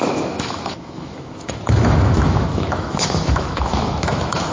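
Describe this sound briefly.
Table tennis rally practice: quick, repeated clicks of a celluloid or plastic ball off rubber paddles and the table top, echoing in a large hall.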